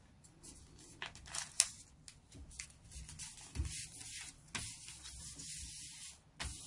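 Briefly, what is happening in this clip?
A sheet of origami colour paper being handled by hand, opened out, pressed and creased: faint, irregular rustling and scraping.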